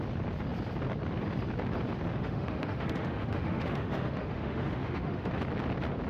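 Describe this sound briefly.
Wind buffeting the microphone at an open train window, over the steady running noise of a moving passenger train on the rails.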